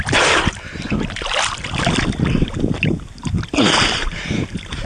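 Water lapping and splashing against a GoPro held at the surface, in a few uneven bursts over a low rumble.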